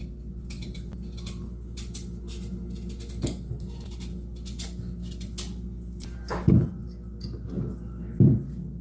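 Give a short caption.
Sweet potatoes being peeled with a kitchen knife, in light scraping clicks.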